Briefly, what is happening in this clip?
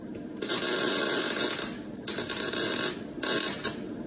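MIG welder arc crackling in short on-off bursts while stitch-welding a replacement steel sill onto a car body.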